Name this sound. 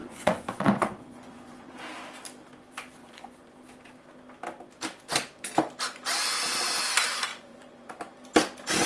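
electric screwdriver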